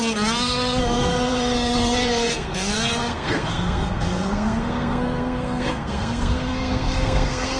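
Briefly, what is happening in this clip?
Electric RC car's motor and drivetrain whining, the pitch gliding up, holding and dropping again and again as the throttle is worked.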